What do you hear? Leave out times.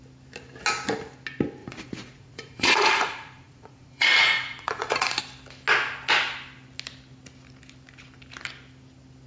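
Plastic tub and lip gloss tubes being handled, making a series of short plastic knocks, clacks and rattles.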